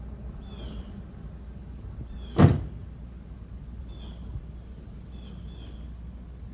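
A bird chirping in short repeated phrases over a low outdoor rumble, with one loud thump about two seconds in and a faint knock near the end.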